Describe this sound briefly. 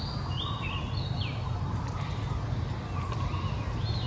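Birds chirping and chattering in quick repeated runs of short rising notes, over a steady low background rumble.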